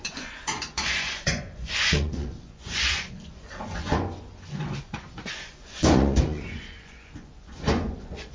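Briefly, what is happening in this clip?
Irregular metal knocks, clanks and scrapes from the sheet-metal front panel of a Maytag A512 top-load washer being worked back into place.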